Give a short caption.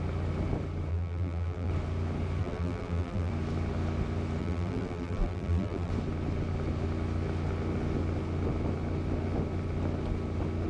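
Tour boat's engine running steadily while the boat is underway: a constant low hum with steady tones above it.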